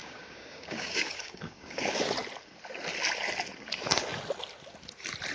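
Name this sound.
wading water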